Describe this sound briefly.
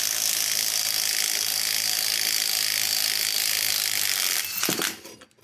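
Cordless impact wrench running continuously on the forcing screw of a ball joint puller, pressing a rust-seized ball joint out of a Subaru steering knuckle.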